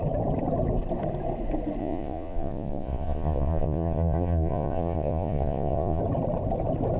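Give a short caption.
Muffled underwater bubbling and water rumble heard through an action camera's waterproof housing, from scuba divers' exhaled regulator bubbles.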